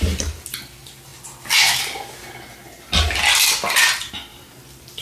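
Close-miked eating sounds: wet mouth noises of chewing food, with a metal fork scraping and clinking against a plate about three to four seconds in. There are short bursts a few times, some with a dull low thump.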